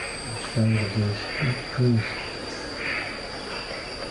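Insects calling steadily, a thin unbroken high tone with soft hissy pulses repeating under it. A man's voice mutters faintly twice.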